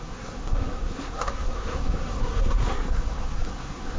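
An insect buzzing close by, a steady hum that holds for a couple of seconds and wavers near its end, over an uneven low rumble.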